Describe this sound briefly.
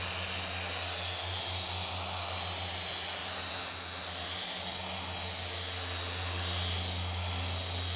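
Dual-action polisher running steadily with a foam pad on windshield glass, machine-polishing off water spots; its motor's high whine wavers slightly in pitch as the pad is worked over the glass.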